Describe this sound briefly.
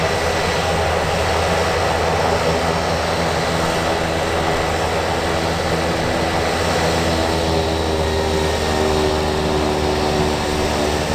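Cessna 208B Grand Caravan EX's Pratt & Whitney PT6A-140 turboprop running steadily, a turbine whine over a propeller drone.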